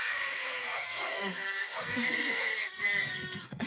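A baby screaming in anger: one long, loud, high-pitched scream lasting about three seconds, followed by a shorter one that breaks off just before the end.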